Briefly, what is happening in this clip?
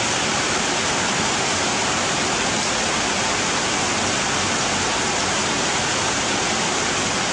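Steady, dense rain falling on leafy vegetation: an even, unbroken hiss with no single drops standing out.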